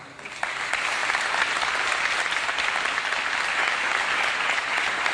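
Audience applauding, swelling within the first second and then holding steady before stopping near the end.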